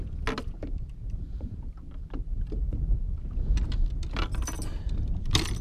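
Fishing rods and reels clicking and knocking against each other and the boat deck as they are handled, over a steady low rumble. The loudest knock comes near the end.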